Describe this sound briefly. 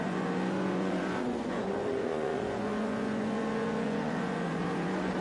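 Ford Fiesta race car's engine heard from on board, running hard at high revs. Its pitch climbs slowly along the straights, with several brief dips and recoveries where it comes off the throttle or changes gear.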